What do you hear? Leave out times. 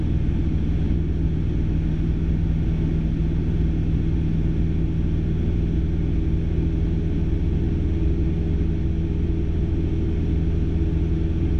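Single-engine propeller light aircraft's engine and propeller running steadily in flight, heard from inside the cabin as a loud, constant low drone with several steady tones.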